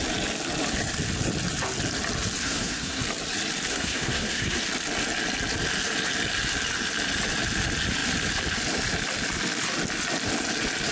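Brook trout fillet sizzling in oil in a cast-iron skillet, a steady hiss, with wind buffeting the microphone in uneven low gusts.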